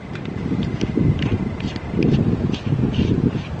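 Wind buffeting the microphone, a low rumble that swells and fades, with a few faint clicks of a flashlight being handled and pressed into its mount on a slingshot.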